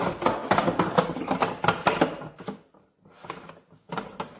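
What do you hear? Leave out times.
Plastic side panel of a Bosch Tassimo T55 coffee maker clattering and scraping as it is slid onto the machine's body and snapped into place.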